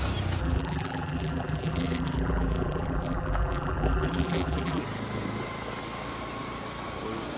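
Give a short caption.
Motorcycle engine running steadily while under way.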